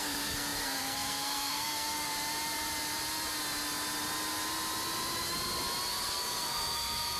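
FPV quadcopter's brushless motors and propellers whining loudly as heard from its onboard camera, over a steady rush of wind noise. The whine's pitch dips about a second in and climbs again near the end as the throttle changes.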